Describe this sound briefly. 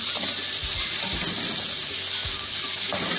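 Sliced onions sizzling in hot oil in a metal kadai as they are sautéed, stirred with a wooden spoon that scrapes and knocks against the pan now and then.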